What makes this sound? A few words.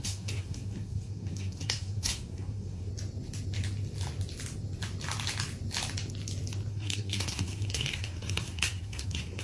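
candy wrapper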